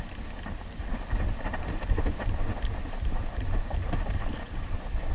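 Wind buffeting the microphone: an uneven low rumble, with a few faint ticks over it.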